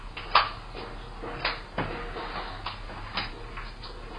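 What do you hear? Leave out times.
Irregular sharp clicks and cracks from an Amur leopard cub chewing on a small carcass.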